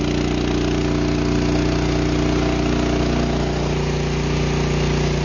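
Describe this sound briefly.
Kohler engine on a portable generator, running at a steady, even speed.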